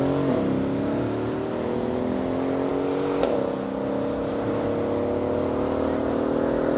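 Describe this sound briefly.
Two V8 cars, a Mercedes-AMG S63 coupe with an Akrapovic exhaust and a Mercedes-AMG G-Class, running side by side.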